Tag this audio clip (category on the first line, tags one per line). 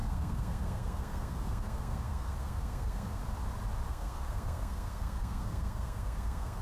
Soundscapes > Nature
alice-holt-forest
natural-soundscape
phenological-recording
field-recording
nature
soundscape
meadow
raspberry-pi